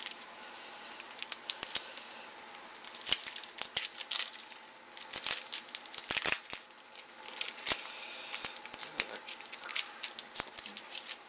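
Wrapper of a trading card pack being torn open and crinkled by hand: irregular sharp crackles and crinkles throughout.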